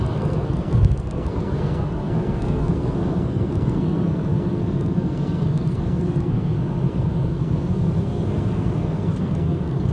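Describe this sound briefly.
Steady road and engine rumble of a car driving at expressway speed, heard from inside the cabin.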